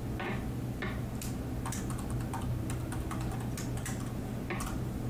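Computer keyboard typing: faint, irregularly spaced keystrokes as a password is entered, over a faint steady low hum.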